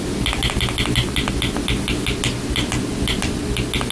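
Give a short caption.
Gateron Pro Glory Red linear mechanical keyboard switches (pre-lubed, nylon housings) under white PBT keycaps, pressed over and over by a finger, giving a rapid, continuous run of quiet key clacks.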